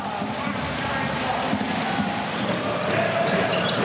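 Game sound from a basketball arena: a ball bouncing on the court over a steady background of crowd voices.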